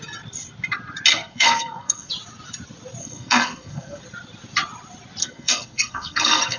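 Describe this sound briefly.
Irregular clinks, taps and scrapes of a flat metal spatula and metal tongs against an iron tawa (roti griddle) on a gas stove as a roti is pressed and turned.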